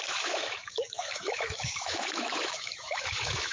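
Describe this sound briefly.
Wet nylon gill net being pulled and dragged over wet sand and through shallow water.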